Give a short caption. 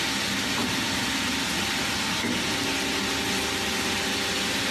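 Two-roll silicone mixing mill running steadily: a continuous motor-and-gear hum holding a few steady tones, broken by a handful of short sharp clicks.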